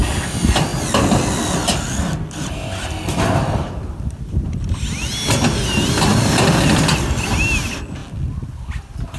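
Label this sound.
cordless drill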